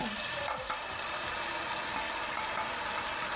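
Oil in a hot frying pan, sizzling steadily as a banh xeo starts to fry. The sizzle starts suddenly and carries a few light clicks, like a utensil tapping the pan.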